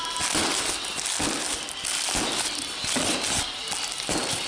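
Plastic bubble wrap crinkling and crackling as it is handled and jabbed with a screwdriver, with a run of sharp snaps from bubbles popping.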